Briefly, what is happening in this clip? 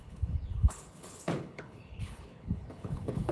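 Irregular light knocks and dull thumps, with a few sharp clicks, as things are handled at a worktable.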